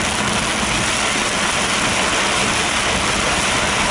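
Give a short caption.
Torrential rain beating on a car's roof and windscreen, heard from inside the car as a loud, steady, dense hiss. The car's engine runs faintly beneath it.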